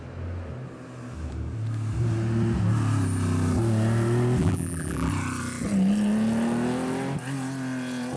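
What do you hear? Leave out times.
Historic rally car's engine driven hard at full throttle, its pitch climbing through the gears and dropping back again and again.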